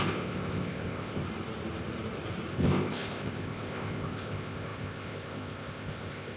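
Steady factory machinery noise with a low hum, a few sharp metallic ticks, and a brief louder thump about two and a half seconds in.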